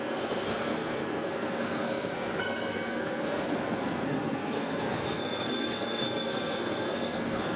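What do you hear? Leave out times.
Hydraulic CNC press brake running: a steady mechanical drone with a high whine from its pump and motor, amid workshop noise.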